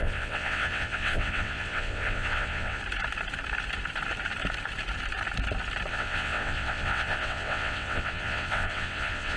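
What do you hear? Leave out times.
Underwater ambience picked up by a camera in its waterproof housing: a steady muffled hiss with scattered small clicks and frequent low thumps.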